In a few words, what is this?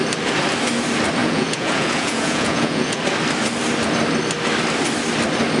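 printing press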